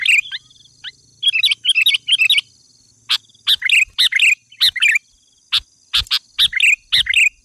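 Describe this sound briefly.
Bird chirping.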